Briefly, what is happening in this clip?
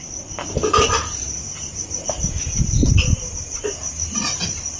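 An insect trilling steadily in a high, finely pulsing tone, with soft rustles and light bumps of cotton cloth being folded and handled on a hard floor.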